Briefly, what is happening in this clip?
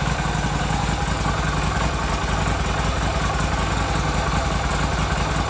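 Yamaha Virago 250's air-cooled V-twin engine idling steadily.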